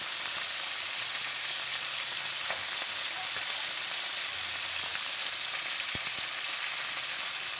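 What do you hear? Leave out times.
Needlefish and squid pieces frying in hot oil in a wok: a steady sizzling hiss with a few small pops of spattering oil.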